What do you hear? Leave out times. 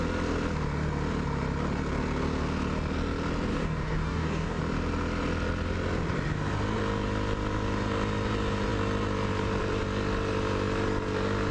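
Four-stroke dirt bike engine running under way, its pitch dropping and climbing several times as the throttle and gears change.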